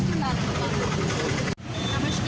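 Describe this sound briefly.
People speaking over crowd chatter.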